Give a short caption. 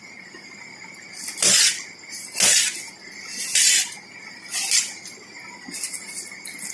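Kitchen knife cutting through watermelon and striking a stainless steel plate.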